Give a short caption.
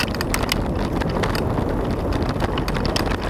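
Wind buffeting the microphone of a handlebar-mounted camera on a mountain bike, with constant clattering and knocks as the bike and mount jolt over a rough dirt singletrack.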